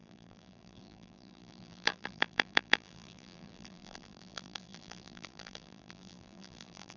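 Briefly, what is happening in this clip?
Dry flour stirred and scraped with a wooden spoon in a small plastic camp cup.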